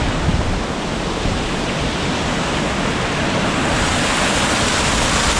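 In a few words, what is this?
waterfall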